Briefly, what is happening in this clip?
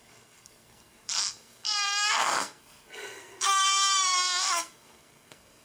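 Newborn baby fussing.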